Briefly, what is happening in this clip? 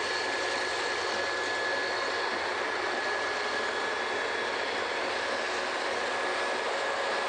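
Drilling rig machinery running steadily: a loud, constant mechanical din with a steady high whine over it.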